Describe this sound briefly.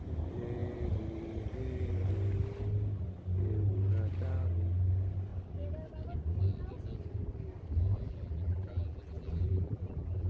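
Wooden fishing canoe under way on open water: a low, fluctuating rumble from the boat and wind on the microphone, with indistinct voices throughout.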